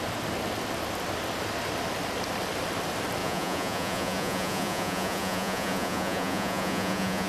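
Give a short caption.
Heavy rain pouring down on a flooded street, a dense steady hiss.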